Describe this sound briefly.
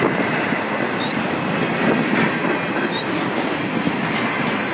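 Intermodal freight train passing at close range: the steel wheels of its trailer-carrying flatcars run along the rail with a steady noise and clack irregularly over the rail joints.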